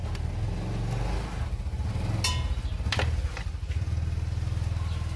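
A low, steady motor rumble, like a motorcycle or other engine running, with a few sharp clicks of a small screwdriver and tweezers against a phone's metal midframe, the clearest about two and a half and three seconds in.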